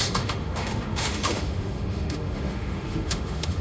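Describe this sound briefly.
Coins clinking as they are fed into the coin slot of a coin-operated payment terminal: three short clusters of small metallic clicks over a steady low hum.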